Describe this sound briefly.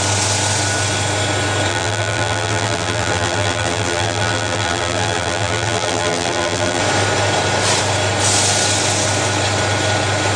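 Small electric rice polishing machine running with a steady hum, with a few short hissing rushes along the way.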